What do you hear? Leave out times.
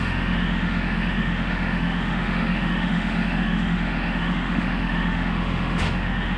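A John Deere compact tractor's three-cylinder diesel engine runs steadily while the loader works a log grapple.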